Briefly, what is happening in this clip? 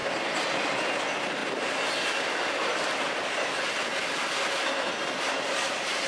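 A circus train's loaded flatcars rolling past close by: a steady rumble of wheels on rail.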